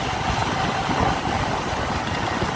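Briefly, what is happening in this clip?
Steady engine and road noise of a vehicle driving along a highway, with low wind rumble on the microphone.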